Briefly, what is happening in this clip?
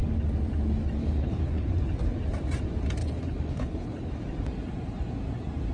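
Low, steady rumble of a car's engine and road noise heard from inside the cabin as it drives, with a few faint clicks.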